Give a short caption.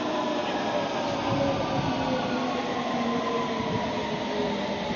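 London Underground S7 Stock train running, heard inside the carriage: a motor whine of several tones sliding slowly down in pitch over a steady rumble of wheels on track.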